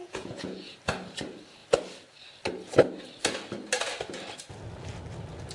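Wooden pestle pounding yam in a mortar: a run of dull thuds, about one or two a second. Near the end it gives way to the steady low hum of a car cabin.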